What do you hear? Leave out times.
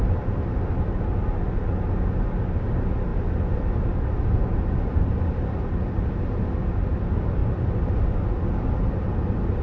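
Steady road and tyre noise with a low rumble from a 2024 Toyota Prius plug-in hybrid driving at highway speed.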